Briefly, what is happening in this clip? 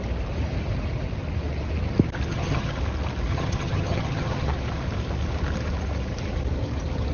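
Fountain water jets splashing steadily into a shallow pool, with a low rumble underneath.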